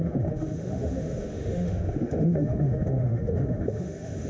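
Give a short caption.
Underwater sound of scuba diving heard through a camera's waterproof housing. A steady low rumble of water and regulator exhaust bubbles runs throughout.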